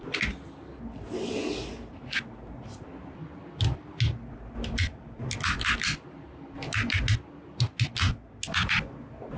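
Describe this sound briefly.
Small magnetic balls clicking and snapping against each other in sharp, irregular clicks, sometimes single and sometimes in quick clusters.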